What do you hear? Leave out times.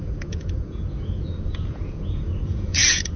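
Outdoor riverside ambience.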